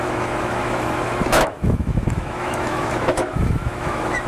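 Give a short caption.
Steady machine hum with a low drone, the constant equipment noise of the room, with a few small sharp clicks from pliers working a spring hose clamp onto the tubing.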